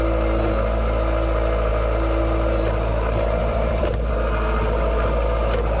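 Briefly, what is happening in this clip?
Kubota compact tractor's diesel engine running steadily close by, a low even drone, with a few faint clicks over it.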